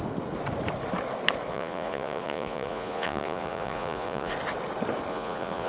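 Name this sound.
floodwater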